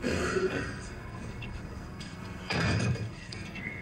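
A single sharp bang about two and a half seconds in, dying away within about half a second.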